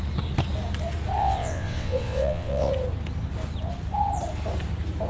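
Bird calls: a series of short, low calls repeating every second or so, with a couple of brief high chirps, over a steady low hum.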